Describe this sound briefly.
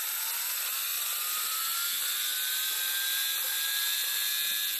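Homemade model steam turbine driven by a steam jet.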